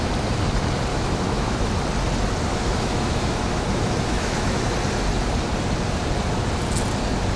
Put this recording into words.
Egrets, Grey Herons and Cormorants gather at safe perches at the foot of Uiam hydroelectric dam...overlapping sounds of 1. the electricity distribution lines 2. water flow through the dam 3. bird calls and even the sound of their wing beats slapping the surface of the river as they take flight...